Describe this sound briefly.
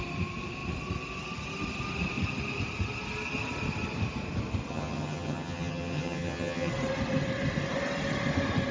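Odakyu Romancecar EXEα electric train pulling out and passing close by. Its traction motors whine in a slowly rising pitch as it gathers speed, over a steady rumble of wheels on rail.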